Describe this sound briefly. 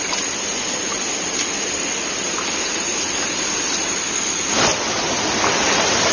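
Steady rushing noise of running water.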